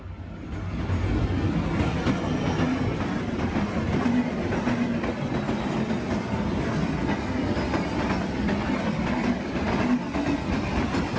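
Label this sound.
passenger train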